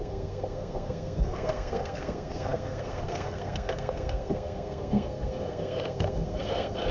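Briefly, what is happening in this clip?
Bass boat's electric trolling motor humming steadily over water noise against the hull, with a few sharp knocks on the boat.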